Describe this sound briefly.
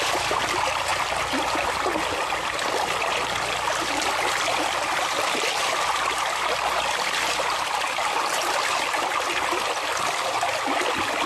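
Clothes being washed by hand in a plastic bucket: water splashing and dripping in scattered bursts over a steady rush of running water.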